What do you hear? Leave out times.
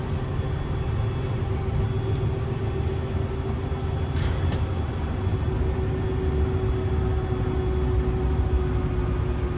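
Travel trailer slide-out's electric motors running as the slide room extends: a steady hum over a low rumble.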